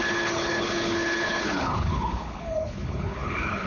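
An electric motor running with a steady whine over a hiss, then switched off about one and a half seconds in, its pitch falling as it spins down and fades.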